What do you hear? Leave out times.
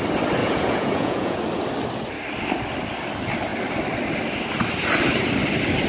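Ocean waves breaking and washing up a sandy shore, the surf swelling and ebbing in two large surges.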